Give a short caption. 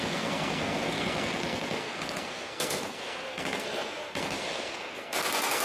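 Sustained, very rapid machine-gun fire in long bursts.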